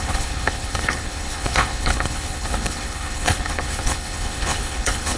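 Plastic parts of a Transformers Robots in Disguise Warrior Class Bumblebee action figure clicking and tapping as it is transformed by hand, with tabs pushed into place: about ten scattered sharp clicks over a steady low hum.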